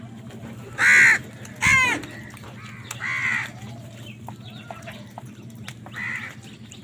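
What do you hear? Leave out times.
House crows cawing, many birds calling one after another in short harsh caws, singly and in quick pairs.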